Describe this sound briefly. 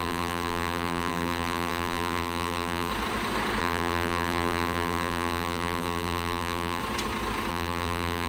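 Iveco Trakker AD260T45 truck's diesel engine running steadily at idle while its loader crane is worked.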